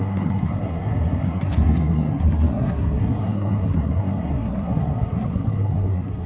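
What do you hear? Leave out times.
Caterpillar C13 ACERT diesel of a 2006 MCI D4500CL coach bus under way, heard from inside the passenger cabin, with scattered light rattles.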